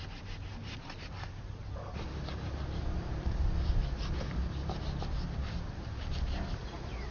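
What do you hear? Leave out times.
Large kitchen knife cutting and scraping meat from a cow head, in bursts of quick rasping strokes.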